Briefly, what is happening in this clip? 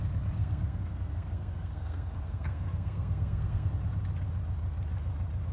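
Car engines running at low speed as cars drive off, a steady low engine sound that swells and eases as they move past.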